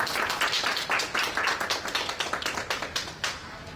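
A small audience applauding, the clapping dying away about three and a half seconds in.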